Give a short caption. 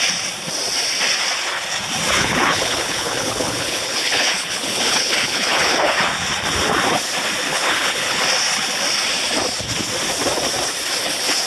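Snowboard sliding down spring snow: a continuous scraping hiss that swells and fades with each turn, with wind buffeting the microphone.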